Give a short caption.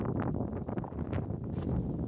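Strong wind buffeting a phone's microphone in uneven gusts.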